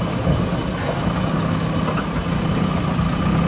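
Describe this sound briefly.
JCB 3CX backhoe loader's four-cylinder diesel engine working under load as the front bucket pushes and lifts soil.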